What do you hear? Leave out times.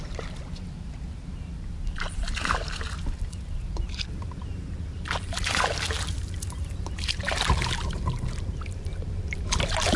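Water sloshing and splashing around a landing net held down in lake water, in about four bursts, over a steady low rumble.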